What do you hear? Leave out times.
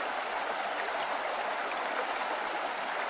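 Stream water flowing steadily with a constant rushing trickle.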